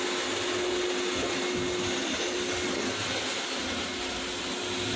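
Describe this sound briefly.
Commercial stainless-steel wet/dry vacuum with a carpet floor wand, running steadily as it sucks water out of a wet carpet. Its steady motor hum sits under a wide rushing hiss of air.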